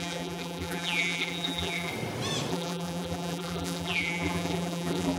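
A bird calling repeatedly: clear whistled notes that slide down and level off, three times, with short rippling notes between, over steady low background noise.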